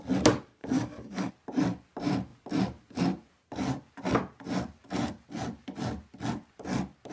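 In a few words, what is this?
rasp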